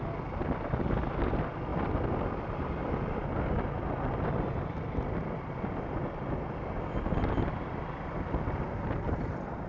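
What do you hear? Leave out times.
Suzuki Gixxer SF motorcycle's single-cylinder engine running at low town speed, mixed with wind rush on the camera's microphone and road noise.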